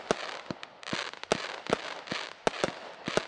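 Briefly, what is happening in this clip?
'Fighting Rooster' consumer fireworks cake firing a rapid run of shots.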